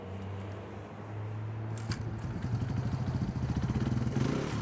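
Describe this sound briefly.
Yamaha 225DR three-wheeler's two-stroke single-cylinder engine, just pull-started cold on choke.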